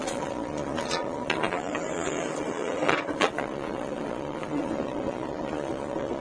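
JCB 3DX backhoe loader's diesel engine running steadily with a steady high tone over it, as the backhoe empties soil into a tractor trolley and swings back down to dig. A few sharp knocks break through, the loudest pair about three seconds in.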